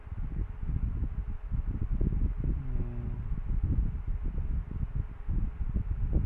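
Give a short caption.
Low, uneven rumbling background noise with no speech from the lecturer.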